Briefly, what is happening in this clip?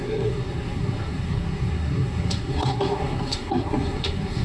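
A tennis rally on a hard court: sharp knocks of racket strikes and ball bounces.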